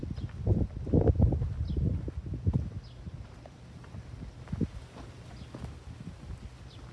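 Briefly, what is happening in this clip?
Footsteps on a sandy dirt path, uneven and irregular.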